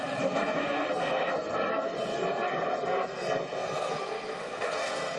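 Loud, steady rushing noise on a metro platform, picked up by a phone's microphone, with no clear voices in it.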